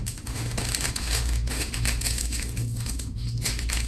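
Small plastic bag of diamond-painting drills crinkling as it is handled and worked at to open it.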